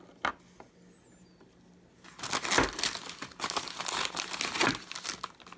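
Plastic cookie wrapper crinkling and rustling as it is handled, starting about two seconds in and lasting around three seconds, with a light tap before it.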